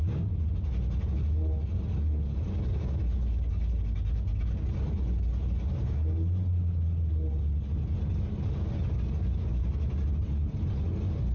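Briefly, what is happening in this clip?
Car engine running with a deep low rumble.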